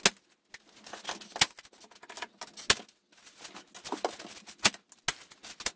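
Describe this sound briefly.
Hand-operated staple gun firing staples into wooden rafters.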